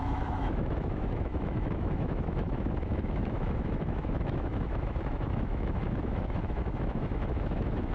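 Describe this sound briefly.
Riding noise from a Royal Enfield Himalayan single-cylinder motorcycle: a steady rush of wind over the microphone with the engine running underneath.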